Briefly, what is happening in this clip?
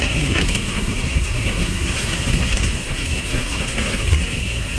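Wind rushing over the camera microphone on a mountain bike riding down a dirt trail, a steady low rumble with scattered knocks and rattles from the bike over the bumps.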